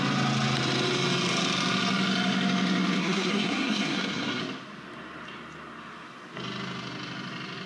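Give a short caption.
Semi-truck diesel engines using Jake (compression-release) brakes.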